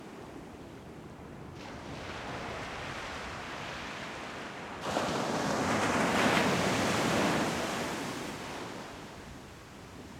Soundscapes > Nature
beach-day-medium waves-medium wind 1
Recorded on a semi-quiet beach on a sunny winter day. There's a road nearby, a bit of traffic might be heard.
beach, ocean, shore, waves, wind